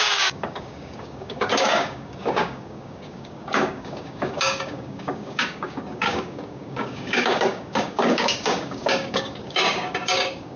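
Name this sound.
power tool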